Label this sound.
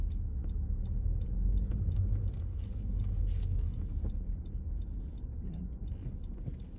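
car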